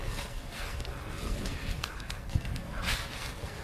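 A noon siren holding a steady tone, with a donkey braying.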